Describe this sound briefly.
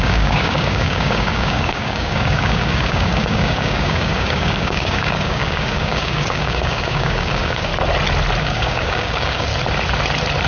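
Noodle-wrapped shrimp deep-frying in hot soybean oil in a pan.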